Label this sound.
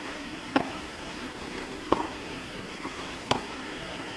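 tennis racquet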